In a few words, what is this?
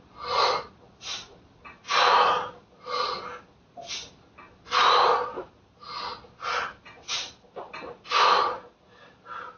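breathing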